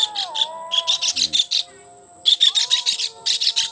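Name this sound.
kingfisher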